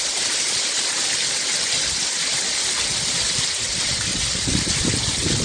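Rain falling steadily on a paved driveway and street, an even hiss. Some lower, uneven sounds come in under it near the end.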